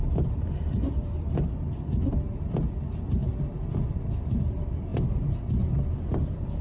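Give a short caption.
Car driving on a snowy road, heard from inside the cabin: a steady low rumble of engine and tyres.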